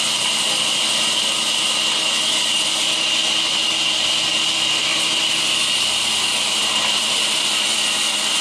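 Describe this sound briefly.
Large band saw running, its blade cutting through a block of wood. The noise is steady throughout, with a high steady whine.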